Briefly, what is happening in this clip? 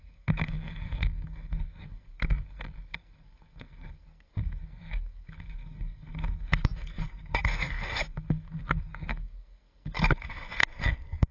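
Gusty wind buffeting the microphone of a crashed quadcopter's camera, a rumbling, crackling noise that comes and goes with two brief lulls.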